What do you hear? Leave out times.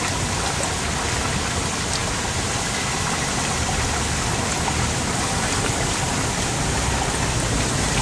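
Rainwater running into a curbside storm-drain grate as a leaf clog is cleared: a steady rushing trickle, with a few splashes from a hand working at the grate in the water.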